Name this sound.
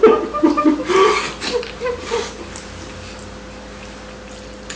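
laughter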